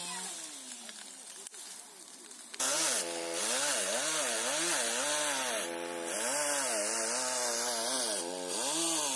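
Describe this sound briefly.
Two-stroke chainsaw cutting through a felled tree trunk, its engine pitch rising and dropping again and again as the chain bites into the wood and eases off.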